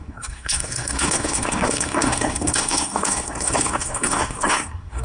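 Handling noise on a phone's microphone: a dense crackling rustle of fine clicks that starts about half a second in and stops abruptly near the end.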